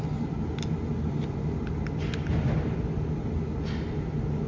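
Small gasoline engine of a Hanil power carrier running steadily with an even low hum, just after its gummed-up carburetor was cleaned.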